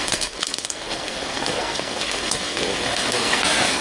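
Young mountain gorilla tearing into split banana stems: sharp cracks and snaps of the fibrous stems, a quick run of them in the first second, then single snaps about halfway and later, over a steady hiss.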